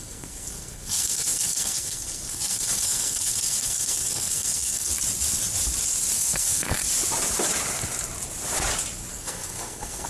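Japanese maple foliage in autumn colour rustling loudly as branches are grabbed and pulled, starting suddenly about half a second in, with a few sharp snips of pruning shears in the second half.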